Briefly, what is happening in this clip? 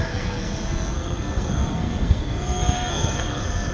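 Small electric motor and propeller of a HobbyZone Sport Cub S RC plane whining in flight, its pitch rising and falling as the throttle changes and the plane passes back and forth.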